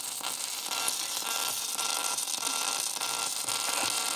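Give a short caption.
Sony WM-190 Walkman playing a tape at full volume, its output a hiss and hum with crackling instead of clean sound, the fault of spent or leaking electrolytic capacitors.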